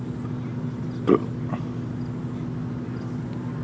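A short, loud shout from a player on the cricket field about a second in, followed by a fainter call, over a steady low hum.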